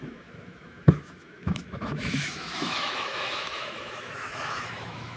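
Two sharp knocks about a second in, then a steady hiss of falling hail that swells a moment later and keeps on.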